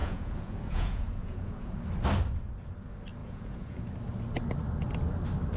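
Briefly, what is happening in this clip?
Tram running along street track, heard from inside the car.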